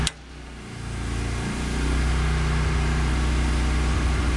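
A circuit breaker snaps on with a sharp click, putting load on a running Briggs & Stratton 15-horsepower generator engine. The engine sound drops away as it takes the load, then its pitch climbs back up over about a second and a half and it runs steadily again under load.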